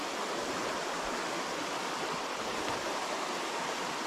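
Creek water running steadily over a shallow rocky riffle.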